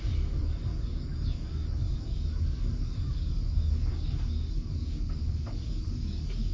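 Insects chirring in a high, evenly pulsing trill over a steady low rumble.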